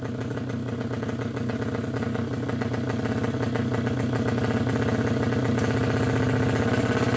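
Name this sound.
motorcycle engine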